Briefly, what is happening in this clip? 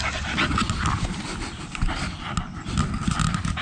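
Two dogs play-wrestling close up, panting heavily, with scuffling and many short clicks and knocks from mouthing and bodies tussling.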